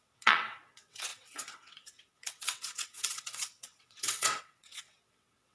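Face-pack powder and rose water being stirred into a paste in a small glass bowl: an irregular run of short scraping strokes against the glass, lasting a few seconds.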